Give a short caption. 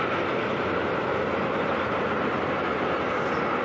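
Freight train running along a riverside line at a distance.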